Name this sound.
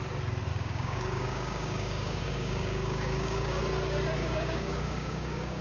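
vehicle engine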